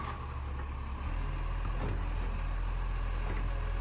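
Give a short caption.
Diesel engine of a side-loading recycling truck running while its arm works the kerbside bins.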